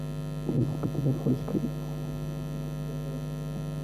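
Steady electrical mains hum from the microphone and PA system. About a second in comes a short cluster of faint, muffled sounds close to the microphone.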